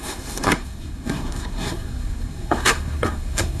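Steel drywall taping knife scraping and spreading joint compound along the edges of a drywall patch: a handful of short, irregular scraping strokes.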